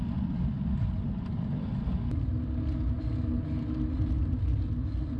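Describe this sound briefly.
Wind rushing over a handlebar-mounted action camera on a moving bicycle, with frequent knocks and rattles as the bike rolls over rough trail and gravel.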